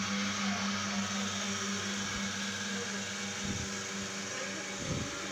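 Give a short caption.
Milking machine's belt-driven vacuum pump unit running with a steady machine hum.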